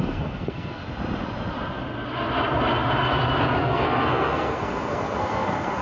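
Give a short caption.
Turbofan jet engines of transport aircraft running at takeoff power as the planes climb steeply, a continuous roar with a faint high whine.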